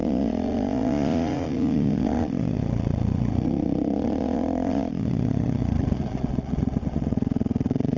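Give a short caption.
Enduro dirt bike engine under way on a trail.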